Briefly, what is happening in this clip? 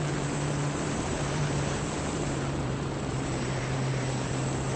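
Model airplane motor and propeller droning steadily, heard from a camera riding on the plane.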